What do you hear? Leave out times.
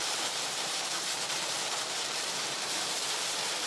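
Heavy rain drumming on the roof and windscreen of a moving car, heard from inside the cabin as a steady hiss.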